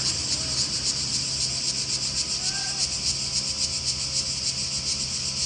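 Cicadas calling in a steady, high-pitched chorus, with a low steady hum underneath.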